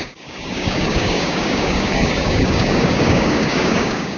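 Surf washing over a rocky reef shore, with wind on the microphone, a steady rush of noise. It fades in just after the start and drops away to silence at the very end.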